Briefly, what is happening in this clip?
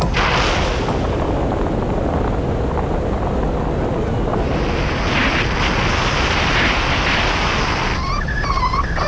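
Wind rushing over the microphone of a hang glider's wing-mounted camera in flight: a steady, loud buffeting rush.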